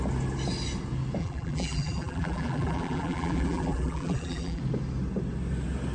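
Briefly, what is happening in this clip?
CrossCountry diesel multiple unit passing at speed.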